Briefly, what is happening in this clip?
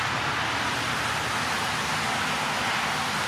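Steady rain falling, picked up through a plastic bag over the microphone.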